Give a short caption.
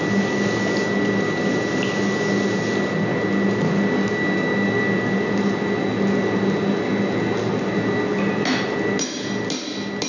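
A hand hammer strikes a hot punch driven into red-hot square steel bar on the anvil, hot punching a 20 mm hole through the bar.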